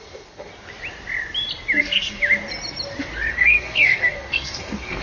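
A bird chirping: a quick run of short rising and falling chirps that starts about half a second in and goes on until shortly before the end.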